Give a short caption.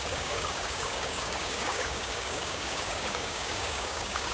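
Shallow rocky river running over stones, a steady rush of water through small riffles.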